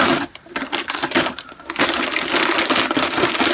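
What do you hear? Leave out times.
Clear plastic bag crinkling and rustling as it is pulled open by hand.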